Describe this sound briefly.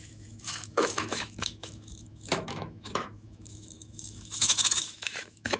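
Hands handling small plastic containers and a lip gloss tube: irregular sharp clicks, taps and crinkles.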